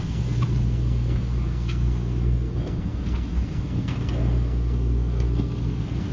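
Boat's engine running steadily under the deck, a low even drone, with a few light knocks and clicks over it.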